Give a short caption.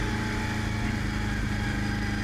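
ATV engine running steadily under way on a rocky dirt trail, its note rising and falling slightly.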